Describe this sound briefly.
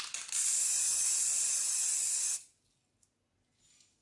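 Aerosol spray paint can spraying in six short bursts of hiss with pauses between. Several bursts open with a quick run of sputtering clicks.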